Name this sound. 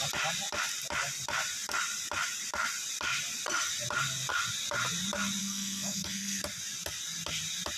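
machete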